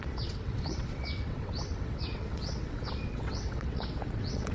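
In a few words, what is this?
bird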